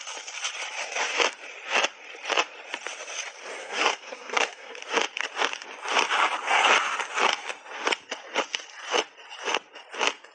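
Close-miked biting and chewing of refrozen shaved ice: a rapid series of sharp, crackly crunches. There is a denser grinding stretch around the middle, when a metal spoon scoops more ice from the plastic tub.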